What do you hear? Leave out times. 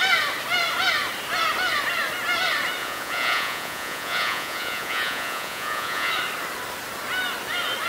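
A flock of birds calling, many short calls overlapping without a break.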